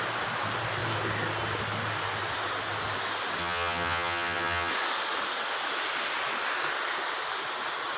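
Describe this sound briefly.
Heavy rain pouring steadily onto a road and roofing.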